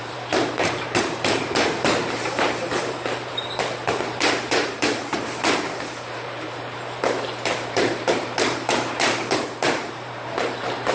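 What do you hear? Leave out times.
Boxing gloves smacking into focus mitts: sharp slaps in quick combinations of several punches, with short pauses between combinations. A steady low hum runs underneath.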